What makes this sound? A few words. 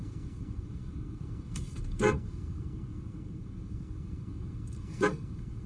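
car horn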